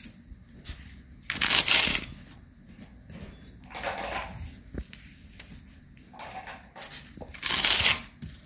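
Steel spoon scraping and pushing rangoli powder across a sheet of paper: three short scrapes, about one and a half, four, and seven and a half seconds in, the first and last loudest.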